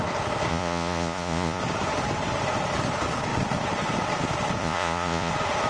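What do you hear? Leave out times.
Passenger train running at speed, heard from an open carriage window: a steady rush of air and wheels on the rails, with a steady drone from the hauling locomotive, D1015 Western Champion, a Class 52 diesel-hydraulic.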